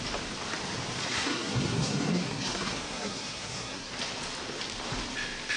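Congregation sitting down in wooden church pews: a shuffling, rustling haze with a low rumble about one and a half seconds in and a few small knocks and creaks.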